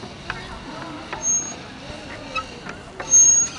Soundscapes > Urban
20251118 CasaBloc HajraAllisonEsmeralda
Urban Ambience Recording in collab IE Tramunta, Barcelona, Novembre 2025. Using a Zoom H-1 Recorder. In the context of "Iteneraris KM.0" Project.
SoundMap, Ambience, Urban